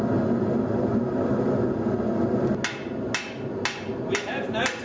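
Gas forge burner running with a steady roar, then a hand hammer striking a hot steel knife blade on an anvil, sharp blows about two a second starting near the middle.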